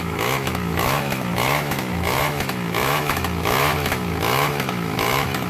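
Motorcycle engine revved up and down again and again, about twice a second, loud and steady throughout.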